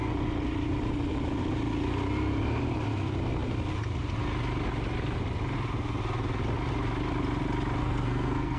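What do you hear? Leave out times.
Royal Enfield Himalayan's 411 cc single-cylinder engine running at a steady, even pace while the bike is ridden along a rough gravel trail.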